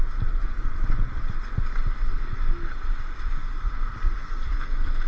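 Solar P1 Pro electric scooter ride: wind buffeting the microphone and road rumble, over a steady high hum from the moving scooter.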